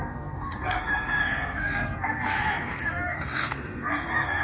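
Rooster crowing faintly, with a steady high-pitched whine underneath.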